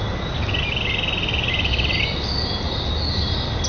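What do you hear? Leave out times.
Rainforest ambience: the steady rush of a waterfall under two continuous high-pitched tones.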